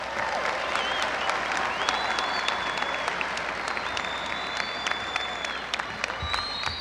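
Large audience applauding, with scattered cheers and a few long high whistles over the clapping.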